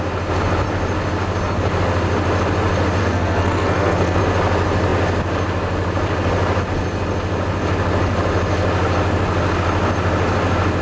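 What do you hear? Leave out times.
Vesta VA650X2 diesel-driven portable screw compressor and truck-mounted drilling rig running under load for air drilling at 400 psi: a loud, steady heavy-engine drone with an even hiss over it, dipping slightly a couple of times.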